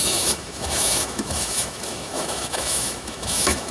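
Paper towel rubbing across an oiled steel axe head, wiping off WD-40 and loosened rust: a dry swish repeated about once a second.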